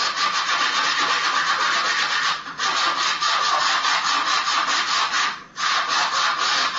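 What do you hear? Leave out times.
Hand sanding an old wooden fireplace mantle with sandpaper to take off the old paint: quick, even back-and-forth rasping strokes.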